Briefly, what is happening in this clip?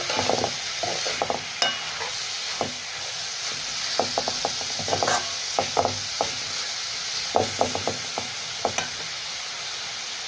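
Chicken, onions and chilli flakes frying in a wok with a steady sizzle, while a metal slotted spoon stirs and scrapes against the pan in irregular clusters of strokes.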